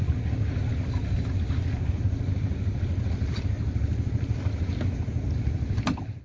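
A steady low rumble, with a few faint clicks as a nylon cast net is gathered by hand against the side of a wooden boat. The sound drops out suddenly near the end.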